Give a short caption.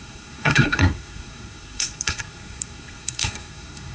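Fingernails picking at the backing of double-sided tape on a glass craft mat: a handful of short, scattered clicks and scrapes as the liner refuses to peel off.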